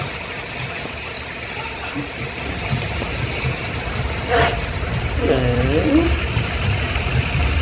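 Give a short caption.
A few short, soft voice-like calls, one with a gliding pitch, over a low steady rumble.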